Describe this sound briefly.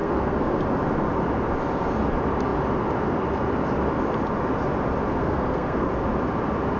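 Steady cabin noise of a Canadair CRJ200 in flight: a constant low rush of airflow and its rear-mounted GE CF34 turbofan engines, with a faint high steady whine.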